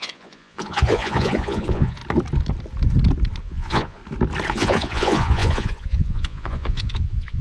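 Water splashing and sloshing in a plastic bait bucket as a live chub is dropped in, mixed with knocks and rustling from a landing net being set over the bucket. It starts abruptly about half a second in, runs on busily with many sharp clicks, and cuts off just before the end.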